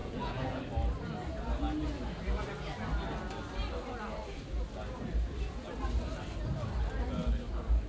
masumoto - inside castle
inside one of the last traditional wooden japanese castles. footsteps and voices in the crowded narrow walk ways.
international city scapes - social ambiences and topographic field recordings